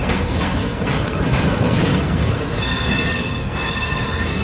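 Double-stack intermodal freight cars rolling slowly past with a low rumble and a few knocks. About halfway through, a high wheel squeal with several steady pitches sets in.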